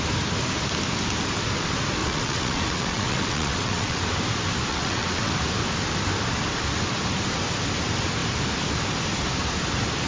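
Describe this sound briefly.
Stream water rushing, a steady, unbroken noise.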